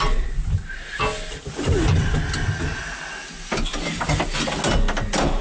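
Clunks and rattles of an old Massey Ferguson tractor's gear-shift levers being worked in the cab while it is put in neutral before starting, over a low steady rumble.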